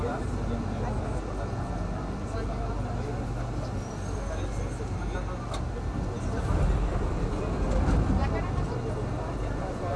Soundscapes > Urban
AMBIENTE METRO / SUBWAY AMBIENCE
A souldfield recording of a short ride in Chilean subway.
SUBWAY, CHILE, SOUNDFIELD, AMBIENCE, METRO